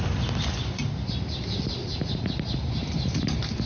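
A ceramic kamado grill's lid being lifted open, heard faintly as light handling noise with a scatter of small clicks and knocks over a low steady hum.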